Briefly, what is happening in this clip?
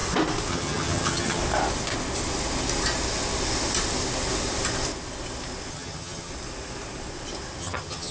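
Beef sizzling on a yakiniku grill over open flame.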